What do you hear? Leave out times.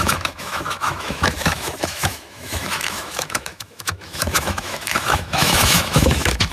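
Cardboard tablet box and its paper inserts being handled: cardboard scraping and sliding and paper rustling in irregular rubs and knocks.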